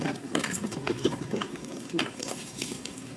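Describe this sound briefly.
Close-miked ASMR eating sounds: a dense, continuous run of small wet clicks and smacks from food being chewed and handled.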